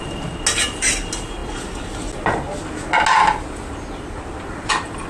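Kitchen utensils and dishes clinking and knocking, five or six separate hits spread out, the loudest about two and a half seconds in with a short ring.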